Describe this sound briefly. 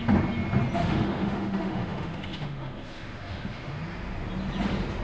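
Rear-loading garbage truck at work: its diesel engine runs steadily and picks up as the truck moves off.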